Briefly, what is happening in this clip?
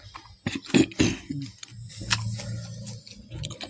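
Close-miked chewing and biting of pani puri, the crisp fried puris filled with spicy water: many short crisp crunches and clicks over a muffled low rumble of chewing with a full mouth.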